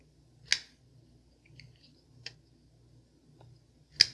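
Sharp clicks from a Petrified Fish Flavorist S liner-lock folding knife being handled: a loud click about half a second in, a faint one midway and the loudest near the end.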